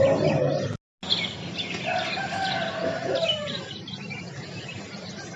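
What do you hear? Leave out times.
A rooster crowing, with small birds chirping.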